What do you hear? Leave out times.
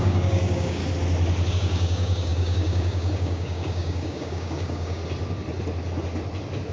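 A WDP4D diesel locomotive, with an EMD two-stroke engine, passes close by.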